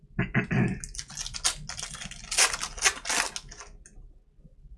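Foil trading-card pack wrapper crinkling and tearing as it is opened by hand, with cards slid and shuffled. The rustle is densest from about one to four seconds in, then dies away.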